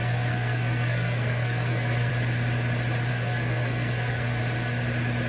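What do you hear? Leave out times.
Steady low hum with a few faint constant tones above it, like a running appliance or fan.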